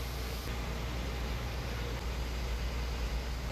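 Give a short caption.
Fishing boat's engine running steadily under way, a deep even drone, with a few light clicks of a ladle against the cooking pots.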